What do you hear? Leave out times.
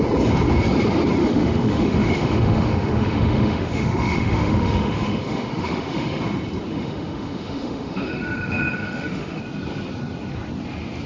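Sydney light rail tram, an Alstom Citadis, running past the platform.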